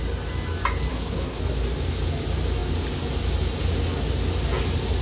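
Raw hamburger patties frying on a flat-top griddle: a steady sizzle over a low hum, with a few light spatula clicks against the griddle.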